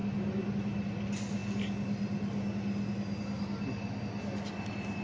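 Steady low hum of a 1 kW laser cutting machine and its equipment running, with a couple of short hisses about a second in and again near the end.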